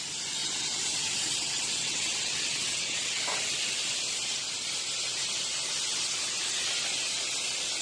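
A loud, steady hiss that carries on without a break.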